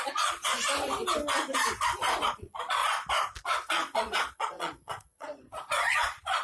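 Hen clucking in a fast string of short, sharp calls, about five a second, with brief pauses about two and a half and four and a half seconds in.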